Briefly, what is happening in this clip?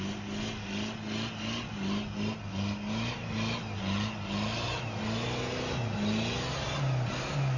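Off-road 4x4 SUV engines, a Land Rover Discovery among them, revving as they climb a muddy track, their pitch rising and falling again and again.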